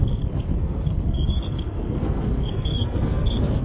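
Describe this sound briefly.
Wind rushing over the onboard camera's microphone on a radio-controlled slope-soaring glider in flight, a steady dense rumble. Short high-pitched whines come and go over it.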